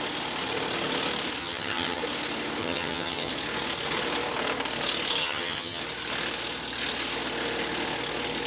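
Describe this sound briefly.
Woodland Mills WC68 PTO-driven wood chipper running off a tractor, its hydraulic infeed roller drawing branches in to be chipped, over the steady drone of the tractor engine.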